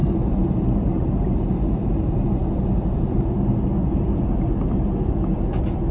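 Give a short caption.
Boeing 737-800 cabin noise from a window seat over the wing.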